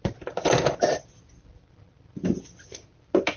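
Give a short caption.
Handling noise of souvenir fridge magnets: a few short rustles and light clicks as one magnet is taken away and the next is picked up.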